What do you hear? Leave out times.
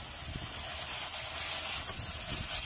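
Chopped vegetables frying in oil in a pan over wood embers: a steady sizzle with fine crackling.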